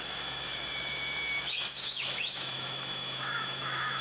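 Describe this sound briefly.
Forest birds calling.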